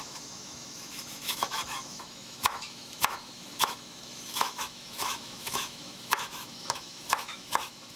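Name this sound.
knife chopping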